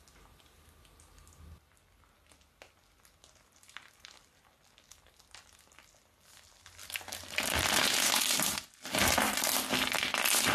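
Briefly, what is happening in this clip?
Blue glossy slime with mixed-in beads being stretched and pressed by hand, giving dense, sticky crackling in bursts.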